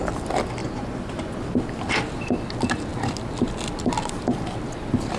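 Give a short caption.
Young Belgian Malinois gnawing a raw beef rib: irregular sharp clicks and crunches of teeth on bone and meat.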